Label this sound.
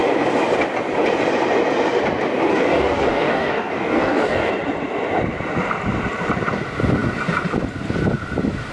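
train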